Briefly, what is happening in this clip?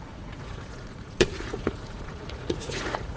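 Duck pieces frying in a metal wok over a wood fire, with a steady sizzle.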